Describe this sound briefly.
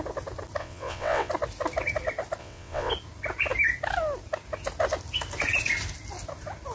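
A Natal spurfowl and a Smith's bush squirrel feeding on grain scattered on a tree stump.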